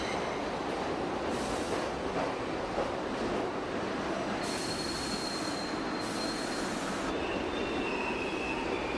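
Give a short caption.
New York City subway train running through the station: a steady rumble of steel wheels on the rails, with short high-pitched wheel squeals coming and going.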